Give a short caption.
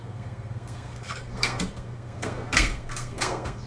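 Handling noises: a run of knocks and clatters.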